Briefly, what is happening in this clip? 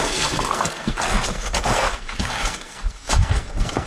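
Footsteps, scuffs and clothing scraping against rock as a hiker squeezes through a narrow rock crevice.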